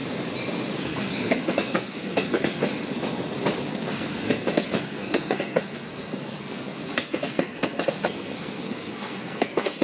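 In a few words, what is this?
freight train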